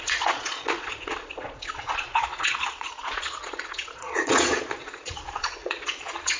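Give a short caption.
Close-miked eating: continual chewing and smacking of spicy Shin Ramyun noodles with bean sprouts.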